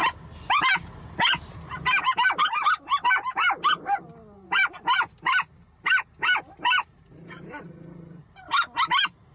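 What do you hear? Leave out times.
Chihuahuas barking excitedly inside a car, many short barks in quick succession with a couple of brief lulls. They are worked up at someone passing outside.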